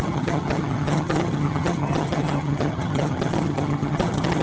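Fireworks display: a rapid barrage of aerial shells going off, several sharp bangs a second, with no let-up.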